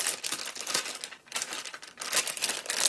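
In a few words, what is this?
plastic bag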